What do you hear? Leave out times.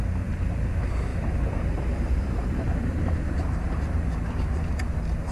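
Steady low rumble of a bicycle riding on a paved path: tyre and road noise mixed with air rushing past the camera's microphone.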